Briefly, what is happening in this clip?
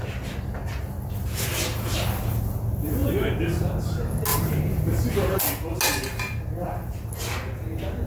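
Steel sparring swords, a rapier and a jian, clashing against each other and against bucklers: about ten sharp metallic clacks scattered through, some in quick pairs, one ringing briefly. Underneath runs a low steady rumble.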